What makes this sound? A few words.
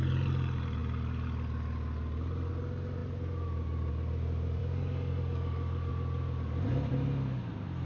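car engine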